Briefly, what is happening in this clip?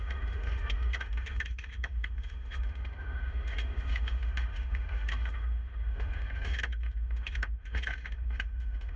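Inside a BMW E30 318i rally car, the four-cylinder engine running hard on a gravel stage, with steady tyre and gravel noise, a heavy low rumble and frequent rattles and knocks from the bare cabin.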